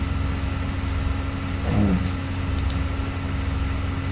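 Steady low electrical hum from the recording setup, with a brief low murmur about two seconds in and two quick faint clicks just after, likely mouse clicks.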